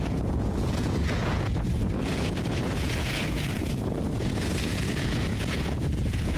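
Loud, steady wind rush buffeting a phone microphone as it moves downhill at speed on a ski slope, with swells of hiss rising and falling over a low rumble.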